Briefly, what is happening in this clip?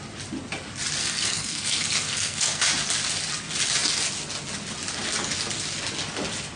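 Kitchen handling noises.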